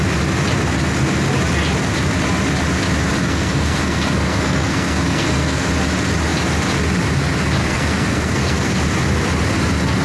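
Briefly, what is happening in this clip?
Ferry's heavy diesel engines running steadily under way, a low drone over the rush of propeller-churned water.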